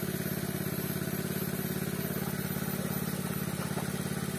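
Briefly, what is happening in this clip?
Small Robin single-cylinder petrol engine running steadily at constant speed, driving the pepper-washing setup.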